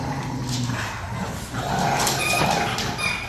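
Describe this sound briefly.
Pit bulls and a Belgian Malinois growling and snarling in play as they tug and wrestle over a Kong toy, the growls swelling and fading in waves, with a few brief high-pitched notes among them.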